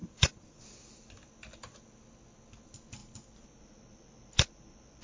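Computer mouse and keyboard clicks: three sharp clicks, one about half a second in and two near the end, with fainter ticks in between, over a faint steady high whine.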